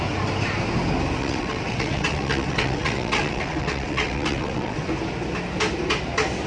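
Steady street-stall background noise with an irregular string of sharp clinks, metal utensils striking metal, from about two seconds in to near the end.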